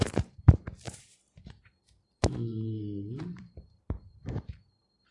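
Sharp clicks and knocks of handling noise close to the microphone, loudest about half a second in, with a man's short hummed vocal sound about halfway through and a few more clicks near the end.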